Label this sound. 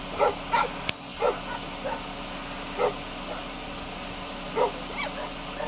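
dog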